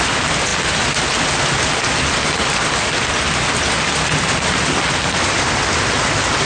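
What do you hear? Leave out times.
Steady patter of rain.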